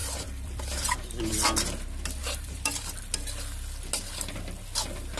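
A spatula scrapes and stirs thick masala paste around an aluminium kadhai in irregular strokes, the sharpest about one and a half seconds in, while the paste sizzles on the flame. A steady low hum runs underneath.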